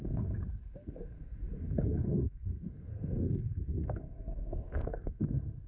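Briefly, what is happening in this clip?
Underwater, muffled rushing and gurgling of water moving over the camera housing as a freediver swims, in uneven low swells with a few short higher splashes or bubble pops.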